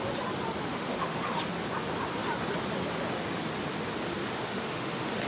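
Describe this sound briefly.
Steady outdoor background hiss, even like wind or distant water.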